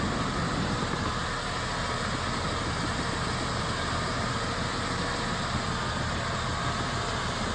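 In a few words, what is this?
truck engine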